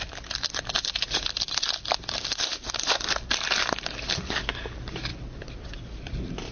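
Foil trading-card pack wrapper being torn open and crinkled by hand: a dense run of crackles, thickest in the first half and thinning toward the end.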